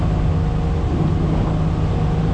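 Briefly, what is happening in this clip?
Motorboat engine running steadily under way, with wind and water rushing past.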